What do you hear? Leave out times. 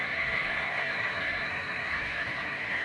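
HO-scale Athearn Genesis SD70ACE model locomotive running along the track, its Tsunami sound decoder playing a diesel prime-mover sound through the model's small onboard speaker. The sound is steady.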